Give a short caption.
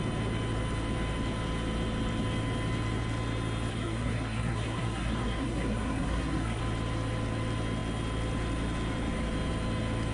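Bell UH-1 'Huey' turbine helicopter in forward flight, heard from inside the cockpit.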